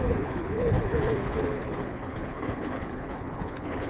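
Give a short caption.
Rumbling wind noise on a phone microphone carried on a moving bicycle.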